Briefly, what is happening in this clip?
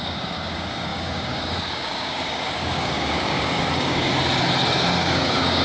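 Diesel multiple unit approaching with its underfloor diesel engine running, a low hum that grows steadily louder.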